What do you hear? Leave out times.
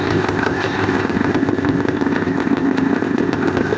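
Stihl 050 AV chainsaw's two-stroke engine idling steadily.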